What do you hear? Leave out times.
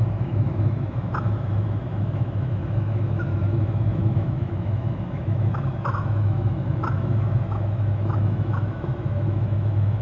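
Ravens giving short harsh calls at irregular intervals.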